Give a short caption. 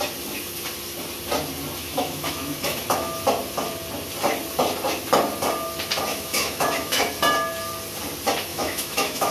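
Long metal spoon scraping and clinking against an aluminium kadai as onions and curry leaves are stirred in hot oil.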